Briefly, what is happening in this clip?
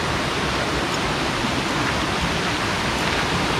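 Steady rushing of a stream running over rocks, an even hiss without breaks.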